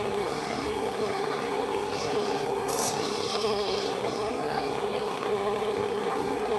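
Small electric motor of a home cotton candy machine spinning its heated sugar head, giving a steady, even hum.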